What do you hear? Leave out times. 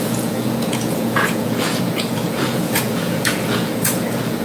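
Eating salad: a plastic fork clicking and scraping in a clear plastic takeout container, with chewing, as scattered light clicks over a steady low background hum.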